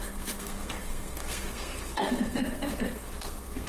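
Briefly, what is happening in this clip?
Light knocks and shuffling of people moving on a tile floor.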